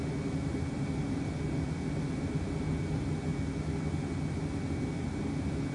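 Steady rush of air and low hum from the VW Sharan's cabin heating blower, running with the Eberspächer D3WZ diesel coolant heater in parking-heater mode, with a thin steady whine above it.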